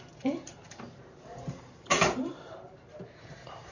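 Pizza cutter wheel rolling through a baked pizza crust in a metal baking tray, with a louder scrape about two seconds in.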